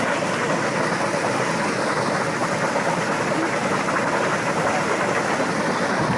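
Volcanic hot spring pool bubbling and seething, with steam venting: a steady, rain-like hiss of agitated boiling water. A brief low rumble near the end.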